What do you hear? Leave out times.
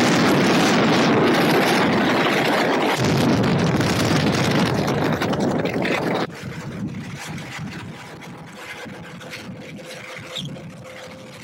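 Steady loud rush of wind and snowmobile engine noise on a sled travelling across the sea ice.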